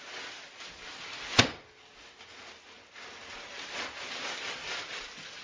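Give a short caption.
Rustling and crinkling of a plastic bag of frozen mixed vegetables being handled.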